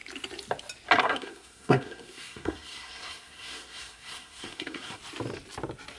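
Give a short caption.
Hands mixing and kneading bread dough in a large glazed earthenware dish: irregular knocks, slaps and clicks against the clay as flour and water are worked together.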